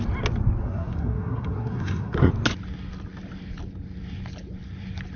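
A hooked bass splashing and thrashing at the water's surface beside the boat, with several sharp splashes, the loudest just before two and a half seconds in. After that only a quieter, steady low hum remains.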